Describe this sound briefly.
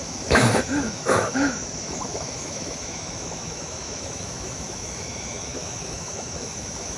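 Steady high-pitched drone of insects from the surrounding forest over the faint wash of the stream.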